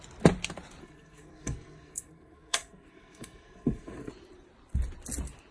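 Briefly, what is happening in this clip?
Footsteps and handling noise of someone walking through a hallway: scattered sharp clicks and knocks.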